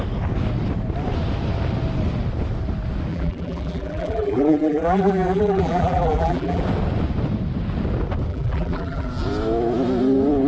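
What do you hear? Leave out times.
Motocross bike engine revving hard, its pitch climbing and dropping back several times as the rider works the throttle and gears.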